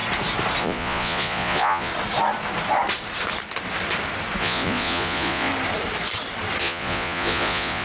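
Rural ambience with a dog barking a few times in the distance and some bird calls, over scattered sharp clicks and taps.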